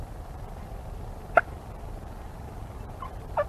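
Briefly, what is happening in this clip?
Wild turkey calls.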